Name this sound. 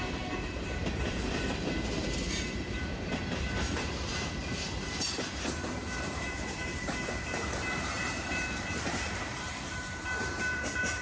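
freight train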